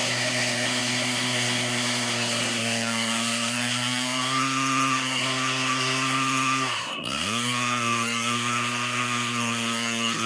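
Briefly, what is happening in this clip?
McCulloch Pro Mac 850 chainsaw's two-stroke engine running under load as the bar cuts through a 26-inch hickory log.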